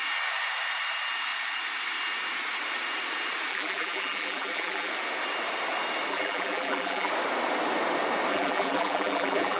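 MH-53E Sea Dragon helicopter's three turboshaft engines and rotor running, heard from its cargo ramp: a steady rushing noise with a thin high turbine whine, growing a little louder in the second half.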